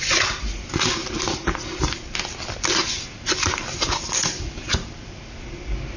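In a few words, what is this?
card sleeve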